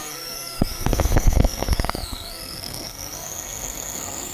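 Rally car intercom crackle and interference: a cluster of sharp crackling clicks from about one to two seconds in, over a steady electrical hum and faint high whistles that drift in pitch.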